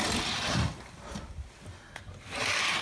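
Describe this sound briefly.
Handling noise: rubs and knocks as the phone camera and a cardboard package are moved about.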